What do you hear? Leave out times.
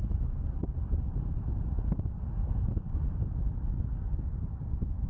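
Car driving at highway speed: a steady low road and tyre rumble, with small knocks from the road surface throughout.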